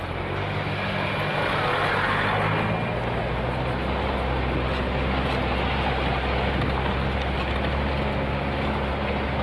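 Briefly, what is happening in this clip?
Vehicle engine running steadily, with road and wind noise, heard from inside the moving vehicle.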